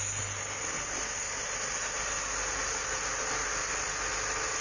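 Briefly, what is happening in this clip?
High-pressure water jet hissing as it washes through the fins of a dirty air-conditioner evaporator coil: a steady high hiss.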